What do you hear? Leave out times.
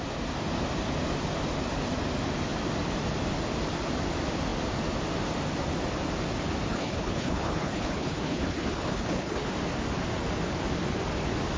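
Ohanapecosh River pouring over small waterfalls and rapids into a pool: a steady, even rush of water.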